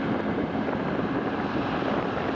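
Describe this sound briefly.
Diesel engines of heavy oilfield haul trucks running steadily as they tow rig loads along a desert road, with wind buffeting the microphone.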